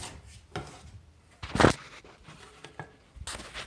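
Handling noise from a phone being picked up and moved: a string of rubs and bumps against its microphone, the loudest a little under two seconds in.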